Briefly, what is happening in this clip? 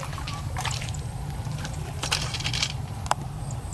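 Water splashing and sloshing in irregular bursts.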